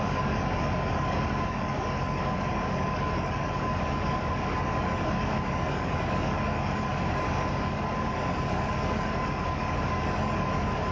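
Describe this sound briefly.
Tractor-driven thresher running steadily, powered through a shaft by a New Holland 480 diesel tractor: a continuous loud mechanical drone of engine and machine with a thin steady whine over it.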